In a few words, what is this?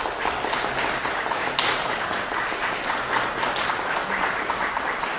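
applause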